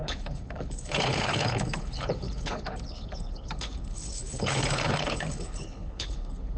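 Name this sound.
mine lift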